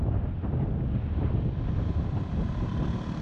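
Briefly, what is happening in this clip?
Small automatic scooter's engine running at road speed, its hum stepping up and down in pitch, under a steady rush of wind on the helmet-mounted microphone.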